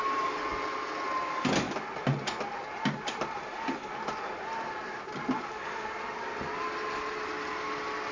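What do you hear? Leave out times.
Home Hero robot vacuum running on carpet: a steady motor whine with a slightly wavering pitch, its battery running low as it seeks its charging base.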